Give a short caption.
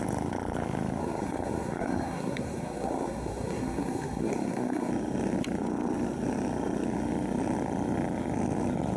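Kittens purring close to the microphone.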